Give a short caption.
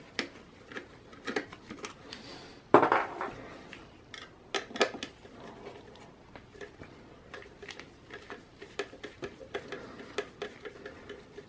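A screwdriver turning the mounting screws on the side of a metal optical drive: irregular small metallic clicks, ticks and rattles.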